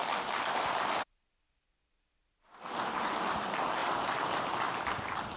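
Audience applauding in a conference hall; the applause cuts out to near silence for about a second and a half just over half a second in, then comes back at the same level.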